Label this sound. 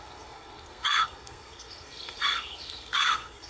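rooster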